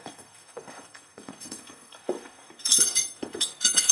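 Footsteps about twice a second with a metallic jingling and clinking, like loose metal pieces shaken while walking, that gets much louder about two and a half seconds in.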